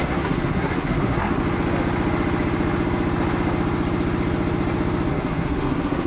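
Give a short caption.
Small stationary engine running steadily, driving a concrete mixer and block-making machine.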